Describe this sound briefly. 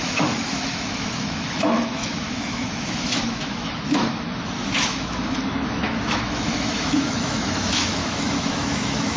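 Arms and hands striking the arms and trunk of a wooden Wing Chun dummy.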